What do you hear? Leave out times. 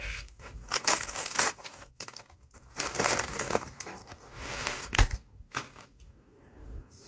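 Cellophane wrapper of a trading-card cello pack being torn open and crinkled, in several irregular bursts of tearing and rustling, with a few sharp clicks between them.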